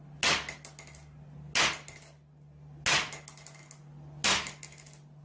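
Pistol fired five times at an even pace, about one shot every second and a third, each shot a sharp crack followed by a brief metallic tinkle. A faint low hum runs underneath.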